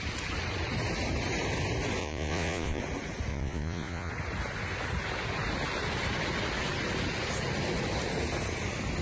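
Wind noise on the microphone over a steady wash of sea surf, slightly louder about one and a half seconds in.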